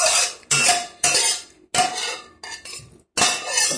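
Chopsticks clattering and scraping on a porcelain plate of stir-fried celtuce and egg, a quick series of sharp clinks and scrapes about every half second.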